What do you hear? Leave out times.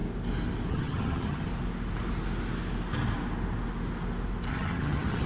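Ice hockey play in a rink: a series of sharp knocks and thuds of puck and sticks against the boards and ice over a steady low hum.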